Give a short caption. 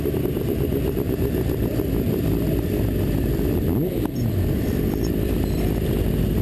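Motorcycles riding in a group, heard from a helmet camera: a heavy rush of wind and road noise, with engines rising and falling in pitch as they speed up and slow down.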